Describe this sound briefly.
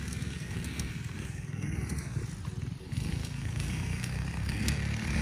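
Off-road go-kart's small engine running as the kart is driven around.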